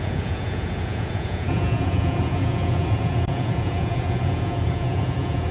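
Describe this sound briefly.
Jet fighter engines running steadily on the ground, a high whine over a rumble.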